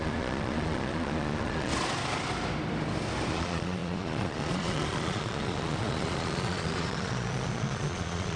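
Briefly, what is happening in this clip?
Two English Electric Class 37 diesel locomotives, each with a turbocharged V12, running hard as the train pulls away, a loud, steady engine noise.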